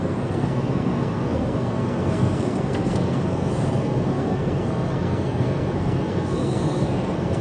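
Steady road noise inside a moving car's cabin at motorway speed: a low rumble of tyres and engine.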